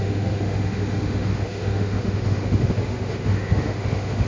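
Steady low mechanical hum at a constant pitch, like a running engine or machine, over a haze of background noise, with a few brief low jolts in the second half.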